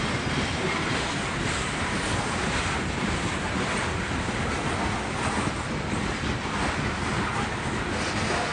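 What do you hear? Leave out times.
Freight train of open-top hopper cars rolling past at a steady pace, its steel wheels clattering on the rails.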